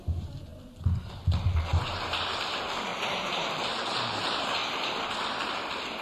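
Audience applauding: a dense, steady patter of clapping that starts about a second in, with a few low thumps as it begins.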